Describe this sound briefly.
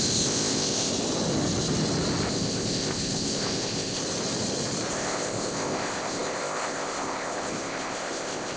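Steady rushing noise of a fast zipline ride: wind buffeting the microphone mixed with the trolley's wheels whirring along the cable, with a constant high hiss over a rumble that swells and eases.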